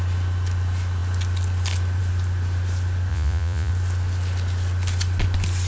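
Short rustles and scrapes of vinyl record album jackets being handled, a couple about one and a half seconds in and a cluster near the end, over a steady low hum.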